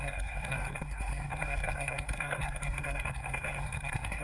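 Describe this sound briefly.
Wind buffeting a moving mountain-bike camera's microphone, with a steady low rumble and rattling knocks from the bike rolling over a dirt trail.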